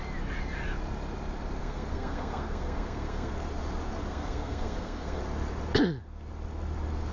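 Motorbike riding on a wet road: steady low engine and road rumble with wind noise on the microphone, and a brief sharp sound with a falling pitch about five and a half seconds in.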